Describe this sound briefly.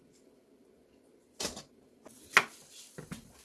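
Kitchen knife and vegetables knocking on a wooden cutting board: scattered, irregular sharp knocks with quiet gaps between.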